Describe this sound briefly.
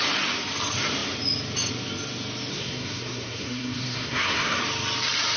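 Freshly roasted coffee beans rattling and clinking as a spoon stirs them in a plastic basin, mixing in chili powder and butter.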